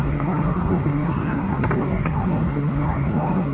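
A steady low mechanical hum with a faint hiss behind it, and two faint light clicks about one and a half seconds in.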